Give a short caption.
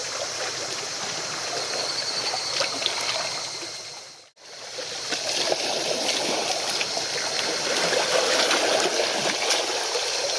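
Water splashing and lapping in a steady rush, with small scattered splashes and a faint steady high whine.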